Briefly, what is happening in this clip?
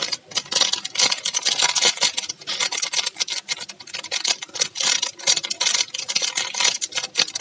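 Plastic Royco bouillon sachet crinkling as fingers squeeze and shake it, tapping powder out: dense rapid crackles.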